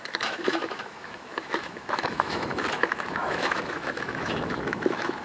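Electric scooter tyres rolling over loose gravel, a steady crunching with many small stone clicks and rattles; it gets louder about one and a half seconds in.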